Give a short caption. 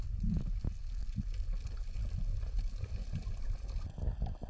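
Underwater ambience: a steady low rumble of moving water with gurgling.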